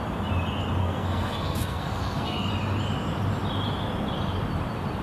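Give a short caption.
Steady outdoor background rumble in a park.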